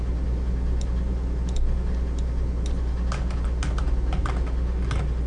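Typing on a computer keyboard: irregular key clicks as numbers are entered, coming in a quick cluster a little past the middle.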